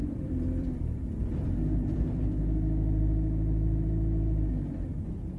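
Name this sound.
bus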